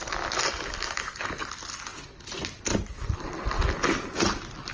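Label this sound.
slime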